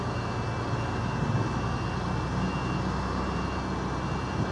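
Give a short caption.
Heavy truck's diesel engine running steadily as the tractor-trailer rolls slowly, with a thin steady high whine over the engine.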